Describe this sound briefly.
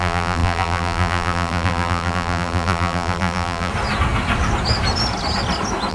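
Distant steam train running away across open country: a steady faint rumble and hiss from the locomotive and coaches.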